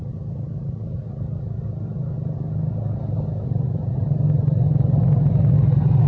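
A low, steady engine hum, growing louder from about halfway in.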